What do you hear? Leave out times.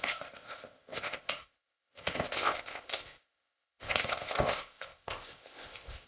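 A cat moving about inside a cardboard box, its body and claws scraping and rustling against the cardboard walls.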